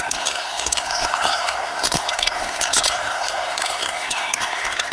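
Hands working rubber weatherstrip and spring clamps around a car's rear hatch opening: scattered light clicks, taps and rubbing over a steady hiss.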